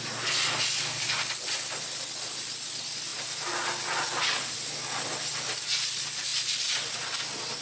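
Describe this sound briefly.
Compressed-air blow gun hissing in long blasts as it blows dirt and debris out of an engine bay with the cylinder heads removed.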